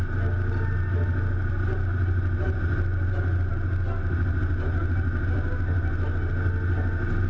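M35A2 2.5-ton 6x6 military truck's engine running steadily as a low, even drone while the truck drives slowly through deep snow, heard close from a camera mounted on its hood.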